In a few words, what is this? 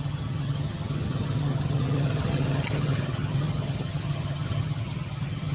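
vehicle engine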